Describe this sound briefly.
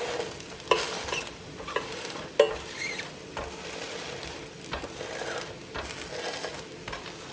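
A shredded-potato and celery-leaf pancake sizzling as it fries, while a stainless steel spatula scrapes, presses and slides under it against the pan in short, irregular strokes, with a few sharper knocks.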